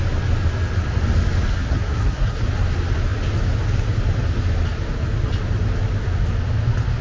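Steady low rumble of city street traffic, with a faint tick or two near the end.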